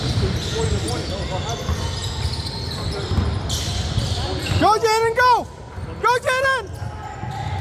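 A basketball being dribbled on a hardwood gym floor amid running footsteps, with sneakers squeaking sharply twice about halfway through and once more near the end.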